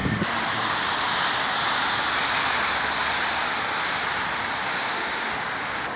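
Steady wash of distant road traffic noise, after a brief low rumble of wind on the microphone in the first half-second.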